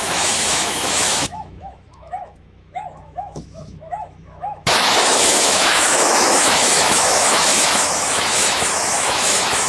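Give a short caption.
Water jetting from a hand-held spray wand onto glass solar panels.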